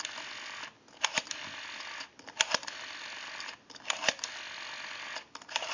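Rotary dial of a Western Electric Trimline telephone being pulled round and released, one digit after another about every second and a half. Each digit brings a few clicks, with a steady hiss between digits that breaks off briefly as each new digit starts.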